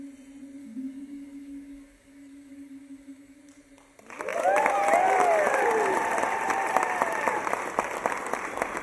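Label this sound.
audience applause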